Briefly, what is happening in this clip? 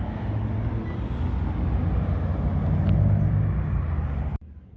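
Street traffic: cars driving through a city intersection, a steady road noise with low engine and tyre rumble.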